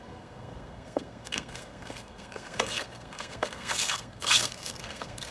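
A package of straws being torn open and handled: short rustling, crinkling and ripping sounds that start about half a second in and are loudest near the end.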